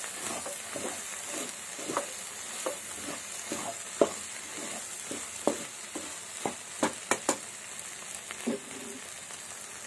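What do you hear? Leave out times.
Wooden spatula stirring and scraping egg bhurji in a frying pan: many irregular scrapes and knocks against the pan over a steady sizzle of frying, with a few sharper knocks standing out.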